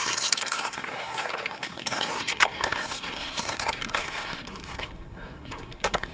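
Cross-country skis and poles crunching and scraping on snow, with scattered sharp clicks. The sound cuts off suddenly near the end.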